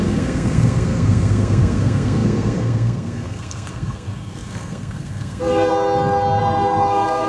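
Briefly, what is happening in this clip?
Norfolk Southern diesel freight locomotive running with a steady low rumble as it passes.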